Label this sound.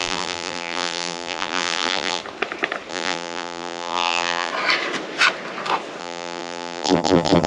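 food packaging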